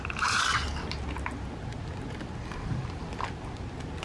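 Clear plastic film over a diamond painting canvas crinkling briefly under a hand about half a second in, followed by a few faint taps and handling noises.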